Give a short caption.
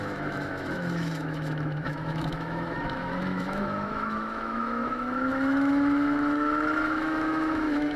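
Suzuki sport motorcycle's engine running under way.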